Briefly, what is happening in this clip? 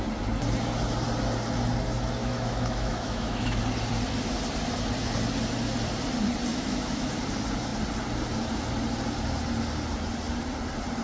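Strong wind gusting across the microphone: a steady rushing noise with an uneven low rumble.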